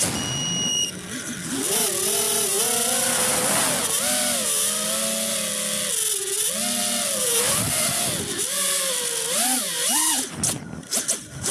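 Motors of a radio-controlled flying model heard from its onboard camera: a whine that rises and falls in pitch again and again as the throttle changes, over rushing wind noise. Near the end the wind noise turns choppy for a moment.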